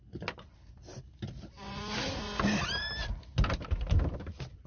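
A door creaking on its hinges for about a second, ending in a short rising squeak, followed by a few knocks and a loud thump.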